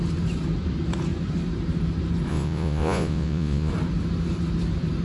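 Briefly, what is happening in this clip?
Heavy waterproof drysuit zipper being pulled open in a few short rasping strokes.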